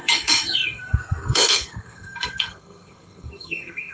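Metal spoons and forks clinking against ceramic plates as food is served: a few sharp clinks in the first two seconds, the loudest about one and a half seconds in, then two lighter ones.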